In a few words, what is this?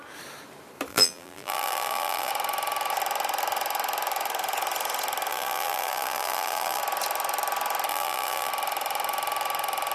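film projector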